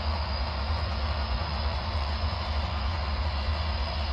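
HO scale model trains running on the track: a steady whirr of small electric motors and metal wheels rolling on rail, with a low hum underneath.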